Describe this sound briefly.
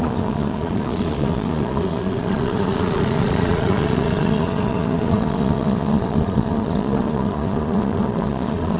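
Xiaomi M365 Pro electric scooter being ridden: a steady motor whine of several tones that drifts slightly in pitch with speed, over continuous road and tyre rumble, with scattered small knocks.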